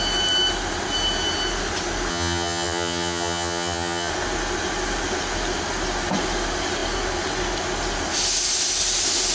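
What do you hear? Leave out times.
Class 158 diesel multiple unit departing a station.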